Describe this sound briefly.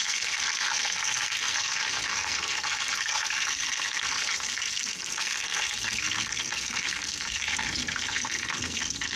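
Hot cooking oil in a wok sizzling steadily with fine crackles as a fish deep-fries.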